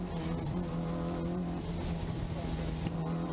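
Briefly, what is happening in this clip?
Peugeot 205 GTI rally car's four-cylinder engine heard from inside the cabin.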